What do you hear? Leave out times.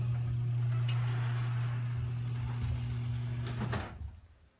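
Craftsman 1/2 horsepower chain-drive garage door opener running as it raises the door, a little bit loud: a steady motor hum with clicking and rattle.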